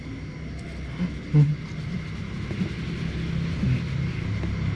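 A low steady rumble that slowly grows louder, with a short thump about one and a half seconds in.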